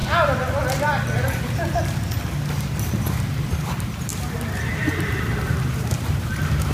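A horse whinnying briefly near the start, over the faint hoofbeats of horses walking and trotting on soft arena footing.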